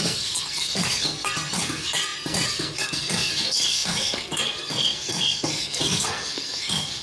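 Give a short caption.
Sprouted seed soft food being stirred and turned in a bowl: a continuous rustling and scraping with many small clicks. Small cage birds chirp over it throughout.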